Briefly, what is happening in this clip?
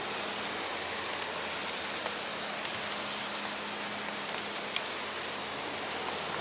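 HO-scale model train running along its track, heard from on board: a steady rolling rattle with a few sharp clicks.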